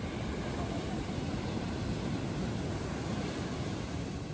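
Ocean waves breaking in the shorebreak and the whitewash rushing up the beach, a loud steady rush of water that eases off near the end.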